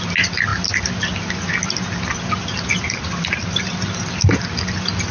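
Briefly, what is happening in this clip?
A cat eating wet chicken pâté from a glass plate: many small, irregular wet smacks and licks as it chews and laps.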